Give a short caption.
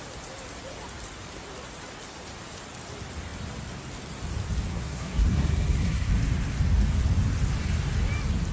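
Heavy rain pouring steadily.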